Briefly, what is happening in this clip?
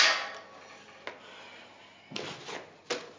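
A metal bar banging on metal.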